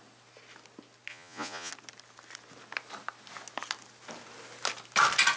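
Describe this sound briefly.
Clear plastic packaging bags crinkling and rustling in irregular bursts as monitor accessories are handled and unwrapped from the box.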